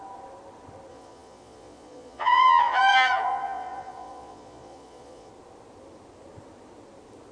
Vyzuonos, Lithuania, the cranes
the cranes in the area of river Sventoji. recorded with diy parabolic mic
Utenos apskritis, Lietuva, 26 March 2020